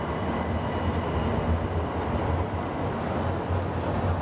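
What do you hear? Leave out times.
700 Series Shinkansen bullet train moving slowly along the platform, giving a steady, loud low rumble and hum with a few faint clicks.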